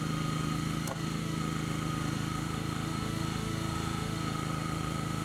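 A portable generator's engine runs steadily, with a thin steady high whine over it. A single sharp click comes about a second in.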